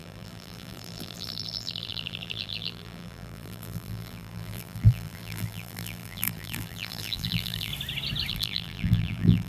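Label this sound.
bird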